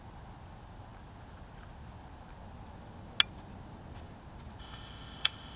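Gray squirrel feeding from a plastic tub: two sharp clicks about two seconds apart over a steady low rumble.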